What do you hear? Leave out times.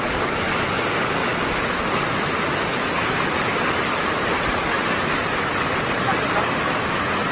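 Fast mountain river rushing and churning over rocks and boulders in a steady roar of water.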